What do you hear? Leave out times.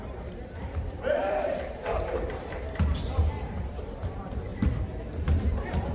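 Basketball bouncing on a hardwood gym floor during play, with short squeaks of players' shoes on the court and spectators talking, echoing in a large gym.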